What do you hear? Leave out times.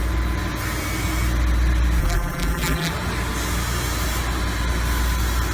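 Steady machine-shop background noise: a low rumble that swells and fades slowly, with a faint steady hum over it and no distinct events.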